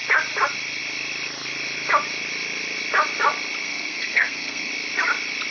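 Short animal calls, many in pairs, repeating about once a second over a steady high-pitched hum.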